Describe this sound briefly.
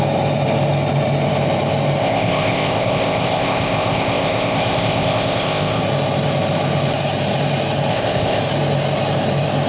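Paint spraying onto small diecast model parts: a string of short hissing bursts.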